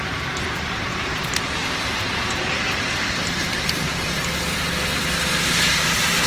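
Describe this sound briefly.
Steady rushing noise of wind and passing traffic on a wet highway.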